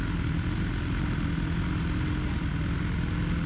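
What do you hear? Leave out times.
BMW S 1000 R's inline-four engine running at a steady, unchanging pitch while riding, with a constant rush of wind noise over it.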